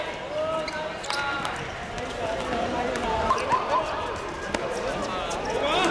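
Players shouting and calling to each other on a hard outdoor football court, with sharp knocks of the ball being kicked and bouncing, the strongest about four and a half seconds in.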